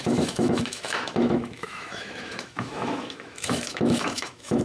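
Rag scrubbing the splines of an ATV drive shaft: irregular rubbing strokes with knocks and brief rings of metal, several a second.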